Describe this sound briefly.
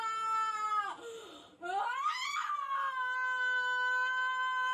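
A woman wailing in long, high-pitched held cries: three of them.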